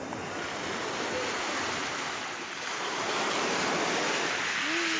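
Sea waves breaking and washing up onto a pebble beach, the wash swelling louder about three to five seconds in.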